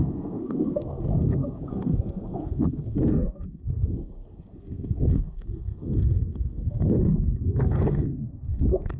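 Muffled underwater sound picked up by a camera below the surface: a low, surging rumble of moving water, with sharp clicks and pops now and then.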